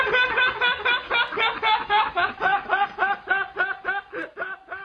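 A man laughing in a long unbroken run of short pulses, about four a second, getting quieter toward the end.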